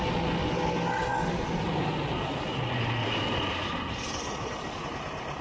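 Vintage snowmobile's two-stroke engine running steadily under way, heard close from the handlebars. It gradually gets quieter over the last few seconds.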